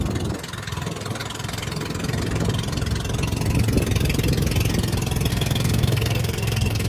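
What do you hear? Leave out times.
Outrigger boat's engine running steadily under way, with wind and water rushing past the hull.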